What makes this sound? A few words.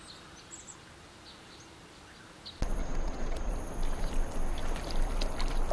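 stream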